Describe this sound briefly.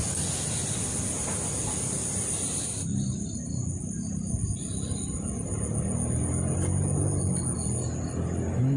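A steady, high-pitched insect chorus sounding all through.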